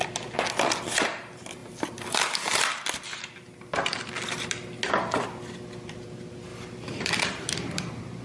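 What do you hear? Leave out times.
Plastic blister packaging and cardboard card of an action figure being handled and pried apart, giving irregular crackles and sharp snaps in several clusters.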